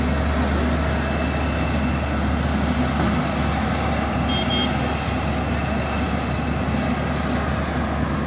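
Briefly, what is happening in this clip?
Diesel engine of a Bomag VDA 421 asphalt paver running steadily while paving, a deep, even drone, with a dump truck's engine just ahead.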